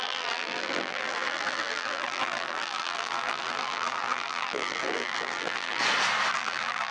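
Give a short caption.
Shorts Tucano trainer's single turboprop engine running loud on the runway, its pitch sweeping as it passes.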